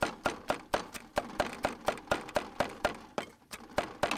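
Cleaver chopping peeled garlic cloves on a thick round wooden chopping board: quick, even strokes about four a second, with a brief pause a little before three and a half seconds in.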